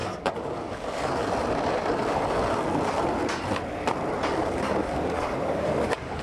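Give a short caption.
Skateboard wheels rolling over street asphalt and paving, with sharp clacks now and then as the board is popped and lands.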